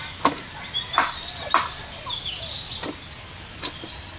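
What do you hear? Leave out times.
Crickets chirping in the dark.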